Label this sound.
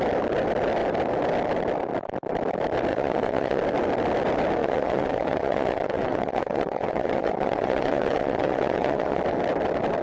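microlight aircraft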